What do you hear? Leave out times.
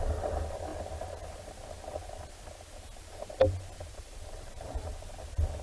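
Muffled underwater sound picked up by a camera in a waterproof housing.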